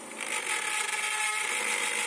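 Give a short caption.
Homemade CNC lathe's spindle milling a wooden sphere with a 6 mm end mill.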